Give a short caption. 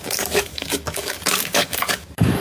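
Hands squeezing and kneading soft, airy slime, giving dense runs of sticky crackling and popping clicks as trapped air pockets burst.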